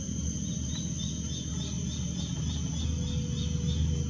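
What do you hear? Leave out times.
Outdoor rural ambience: a steady low rumble under a continuous high insect drone.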